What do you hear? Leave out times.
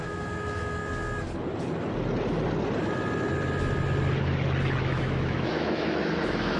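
Propeller aircraft engines running in a steady, dense roar.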